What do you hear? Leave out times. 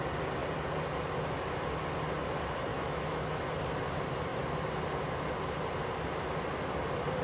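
Diesel railcar engines idling at a station platform, loud and steady with a low drone.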